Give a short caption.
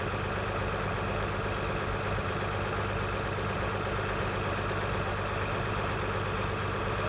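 County 1184 TW four-wheel-drive tractor's six-cylinder diesel engine idling steadily while the tractor stands still.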